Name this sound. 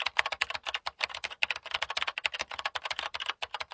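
clicks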